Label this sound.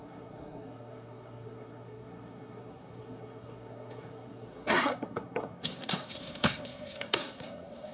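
pouring beads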